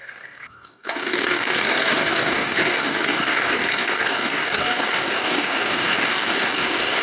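Electric hand mixer switched on about half a second in, then running steadily with a high whine as its beaters whip instant coffee, sugar and water into a thick foam.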